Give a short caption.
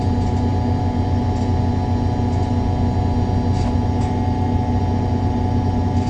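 MAN Lion's City G NG313 articulated bus's CNG engine, heard from directly above the rear engine compartment, running at a steady speed, as at idle. A deep, constant hum with a steady whine above it.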